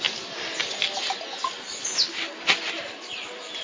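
Birds chirping with short falling whistled calls, a few seconds apart, mixed with a few small clicks.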